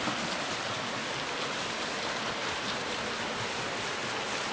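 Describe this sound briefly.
Small creek running over stones: a steady rush of flowing water.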